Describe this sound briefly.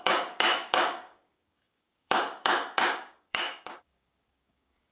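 Axe head being seated onto its wooden handle.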